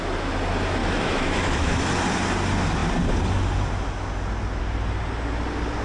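Road traffic: a car passes close by, its tyre and engine noise swelling about two seconds in and then fading, over a low steady rumble.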